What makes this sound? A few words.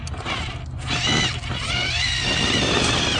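RC crawler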